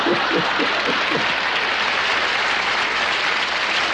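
Studio audience applauding at a joke's punchline, a steady wash of clapping. Over the first second or so a man chuckles.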